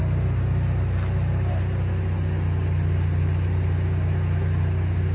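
A car engine idling steadily, a low, even hum.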